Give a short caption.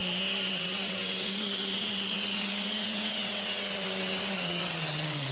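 Diesel pulling truck's engine running hard at high revs under load, with a high whine above the engine note.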